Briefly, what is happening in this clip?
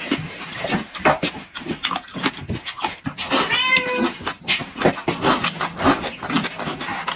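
A domestic cat meowing.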